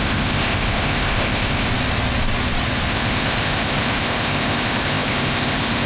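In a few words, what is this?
background noise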